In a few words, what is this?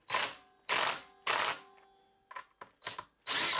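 impact driver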